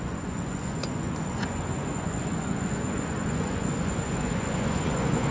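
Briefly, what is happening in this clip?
A steady high-pitched insect trill over a background hiss.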